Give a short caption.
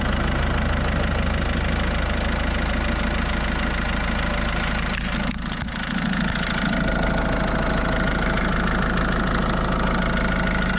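PSA DV6 diesel engine idling steadily right after a cold restart following a fuel filter change and hand-pump priming, showing the fuel system is primed and running.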